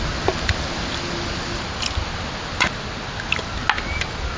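A spoon clicking and tapping against a steel vessel and a clay pot as marinated chicken is scooped out and dropped in: a few short, scattered taps, the loudest about four seconds in.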